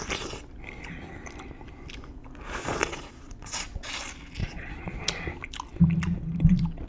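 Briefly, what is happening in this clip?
Close-up eating sounds.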